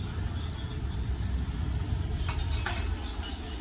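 A few short clinks of a metal ladle and bowls at a noodle stall, a little past halfway, over a steady low rumble.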